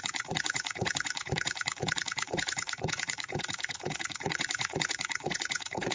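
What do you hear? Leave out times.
Hand-built hit-and-miss solenoid model engine running: a rapid, even run of light mechanical clicks from the solenoid and valve gear, hitting and missing under its governor as the supply voltage is turned down.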